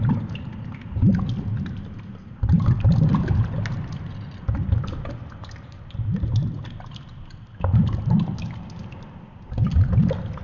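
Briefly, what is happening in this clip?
Underwater water noise picked up by a GoPro in its housing on a live-bait fishing rig.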